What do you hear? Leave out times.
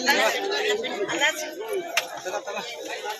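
Several people talking at once: overlapping chatter from a small crowd.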